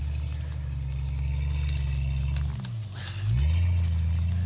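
Off-road vehicle engine running under load through deep muddy ruts, its pitch steady, then dipping about two and a half seconds in and climbing back up.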